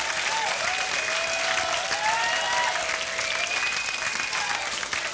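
Concert audience applauding, with several high whoops or whistles gliding up and down over the clapping.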